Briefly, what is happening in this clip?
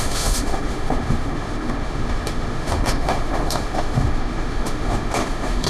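A small cardboard box being handled and opened by hand: scattered taps, clicks and scrapes of cardboard as it is turned over and its lid is worked free.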